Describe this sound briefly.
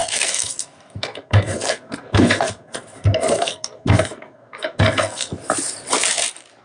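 Adhesive tape pulled off a handheld tape dispenser and torn off in repeated short rips, mixed with paper being handled and pressed down, with a couple of quiet pauses.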